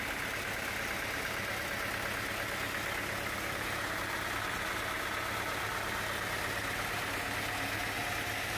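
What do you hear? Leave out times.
Band sawmill running steadily: a continuous, unchanging machine drone with no pauses or distinct knocks.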